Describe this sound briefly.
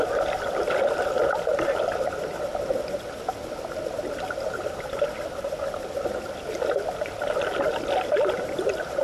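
Underwater water noise picked up by a GoPro Hero 3+ in its waterproof housing: a continuous churning, gurgling wash with frequent small crackles and pops.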